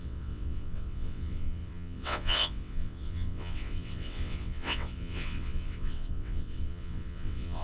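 Small wood fire crackling over a steady low rumble, with scattered light knocks and a single ringing clink of a metal dish about two and a half seconds in.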